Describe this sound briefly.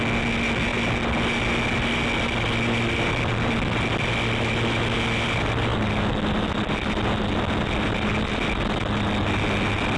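Electric motor and propeller of an RC model Super Cub, heard from a camera on the plane in flight: a loud, steady drone with wind rush over the microphone.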